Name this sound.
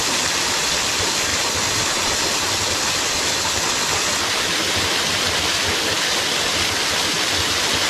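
waterfall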